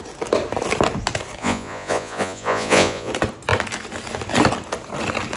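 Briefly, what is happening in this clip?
Packaging ripped open and crumpled by hand, an irregular run of crackling and crunching.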